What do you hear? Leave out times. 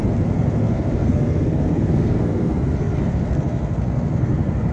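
Go-kart engine running steadily as the kart drives around an indoor track, picked up by a camera mounted on the kart.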